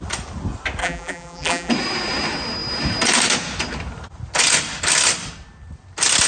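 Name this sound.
impact wrench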